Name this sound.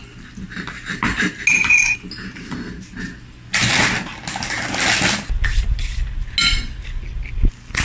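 spoon and plate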